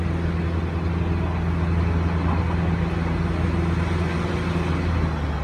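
Engine of a slow-moving train running with a steady low hum, which drops slightly near the end and then stops.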